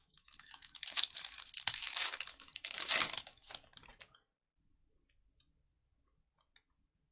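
A trading card pack's wrapper is torn open and crinkled for about four seconds, loudest near the middle. After that come only faint light clicks as the cards are handled.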